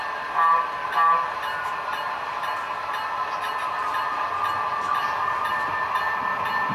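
Sound-equipped model diesel locomotive giving two short horn toots about half a second in, over the steady hum of its running engine sound, whose pitch drifts slowly. Two short toots are the signal that the train is about to move ahead.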